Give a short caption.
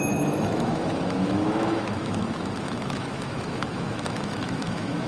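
City street ambience in steady rain: a constant hiss and patter of rain, with indistinct voices of passers-by talking.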